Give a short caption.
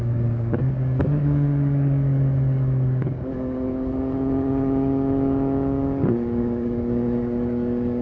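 2023 Yamaha XSR900's inline three-cylinder engine through a Spark aftermarket exhaust, cruising at a steady note.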